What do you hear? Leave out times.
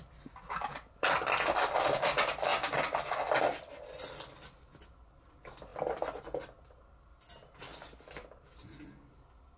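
Small metal tools, a set of punches, rattling and clinking as they are rummaged through.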